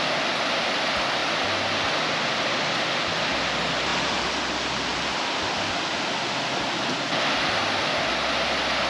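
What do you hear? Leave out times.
Loud, steady rush of floodwater pouring through a water-wheel installation on a river running high.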